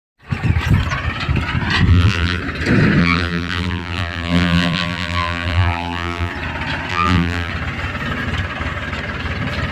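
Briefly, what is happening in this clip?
Diesel tractor engine running with an empty steel trolley hitched behind, the trolley clattering and rattling loudly over the engine.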